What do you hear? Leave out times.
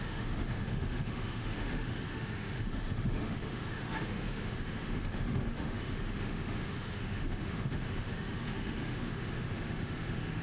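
Steady, loud rush of wind and road noise from a vehicle moving along the road, with a low engine drone underneath.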